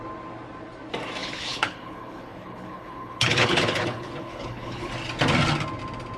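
Metal sheet pan scraping across a wire oven rack as it is slid into the oven, in three scraping pushes with a sharp click near the end of the first; the middle push is the loudest.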